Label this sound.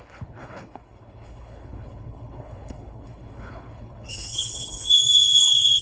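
recorder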